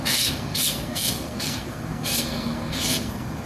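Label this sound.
flashlight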